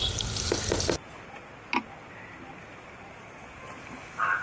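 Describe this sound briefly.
Sliced onions frying in hot oil in a large metal kadai: a steady loud sizzling hiss, with a few sharp clicks of the steel ladle against the pan just before it stops.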